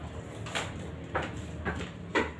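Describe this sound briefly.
Large sheets of rolled chart paper rustling as they are unrolled and pressed flat against a wall, with a few sharp crackles of the paper.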